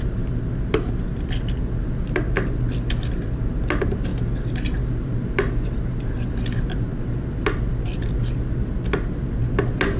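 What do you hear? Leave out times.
Small, irregular metal clicks and clinks as fingers push the little springs and parts among the key stems of a 1920s Monroe Model K mechanical calculator's keyboard, with a faint low hum underneath.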